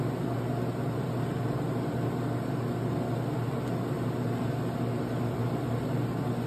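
TIG welding arc held steadily on an engine mount tab on a chassis frame: a constant hiss with a low steady hum from the welder, no breaks or pops.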